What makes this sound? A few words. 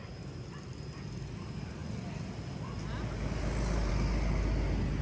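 cat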